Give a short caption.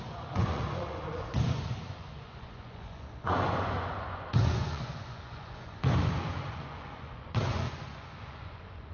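Basketball bouncing on a gym's hardwood floor: about a dozen sharp thuds at uneven intervals, each ringing on in the hall's echo.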